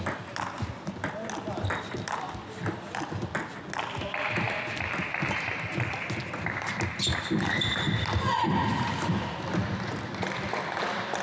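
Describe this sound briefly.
Table tennis rally: the ball clicks repeatedly and irregularly off the rackets and the table.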